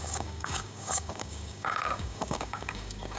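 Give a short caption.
Metal spoon scraping and clinking as thick chocolate sauce is scooped into a ceramic ramekin: a scatter of small clicks and scrapes.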